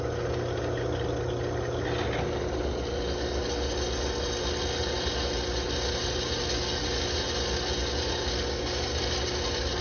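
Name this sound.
drill press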